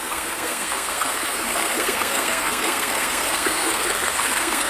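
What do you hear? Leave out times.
Steady rain falling onto a river's surface.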